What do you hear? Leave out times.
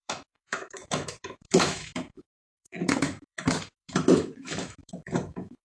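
Irregular clicks and knocks of a GFCI outlet being pushed into a plastic electrical box and fastened with a screwdriver at its mounting screw.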